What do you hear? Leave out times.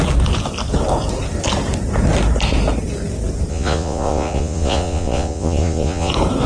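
Close-miked mouth sounds of chewing aloo paratha.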